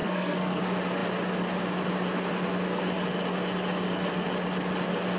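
A steady machine hum: one constant low tone under an even hiss, unchanging throughout.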